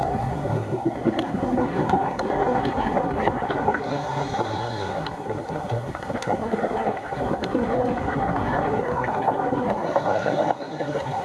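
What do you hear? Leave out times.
Scuba diver breathing through a regulator, heard underwater.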